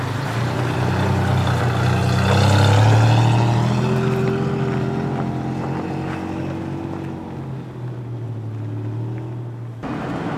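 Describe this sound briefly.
Toyota pickup truck driving on a dirt road: steady engine and road noise.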